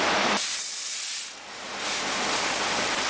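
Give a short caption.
Screw weighing and packaging machine running with a loud, steady hiss.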